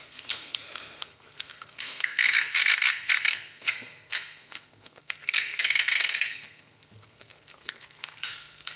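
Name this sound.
clicks and scrapes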